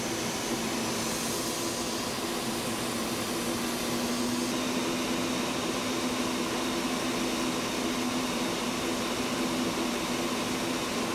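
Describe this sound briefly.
Steady rush of jet engine and airflow noise inside a jet aircraft's cockpit in flight.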